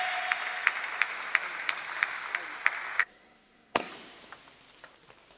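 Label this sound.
table tennis rally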